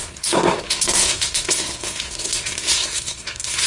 RATTLING CHAIN 2
For the 2021 version of Christmas Carol I recorded myself dragging and dropping and rattling a number of heavy chains. During the Marley Scrooge scene I would clip out segments from these recordings for the chain sounds.
carol, xmas